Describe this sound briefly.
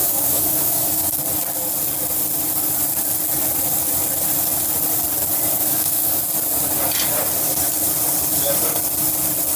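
Steaks and green chili peppers sizzling steadily on a hot grill grate. A few sharp clicks of metal tongs handling the meat come through, and a steady low hum runs underneath.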